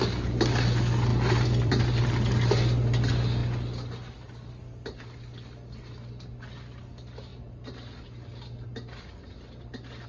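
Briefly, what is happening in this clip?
Clattering and clinking of pots, dishes and metal utensils over a steady low hum.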